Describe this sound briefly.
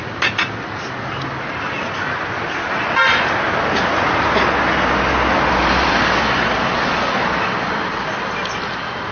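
Street traffic.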